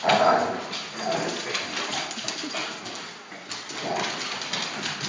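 Akitas vocalizing while play-fighting: the grumbling, growling 'talking' Akitas do in play, broken by louder bursts and yips. It sounds vicious but is play, not aggression.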